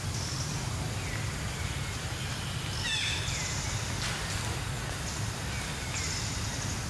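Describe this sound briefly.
Outdoor ambience: a steady low rumble with scattered short, high chirping calls.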